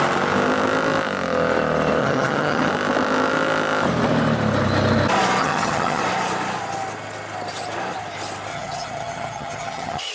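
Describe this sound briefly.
Off-road side-by-side engines running on a dirt trail, the pitch rising and falling as the machines speed up and ease off.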